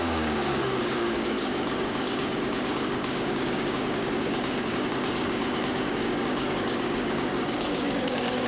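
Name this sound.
dirt bike engine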